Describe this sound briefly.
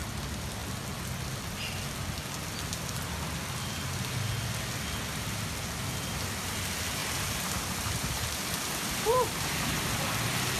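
Heavy rain pouring steadily on pavement.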